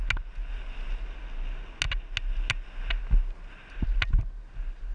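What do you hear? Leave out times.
Downhill mountain bike running fast over a dirt trail, heard through a bike-mounted action camera: steady low wind rumble on the microphone and tyre noise on dirt and loose stones, broken by frequent sharp rattles and clacks from the bike over bumps.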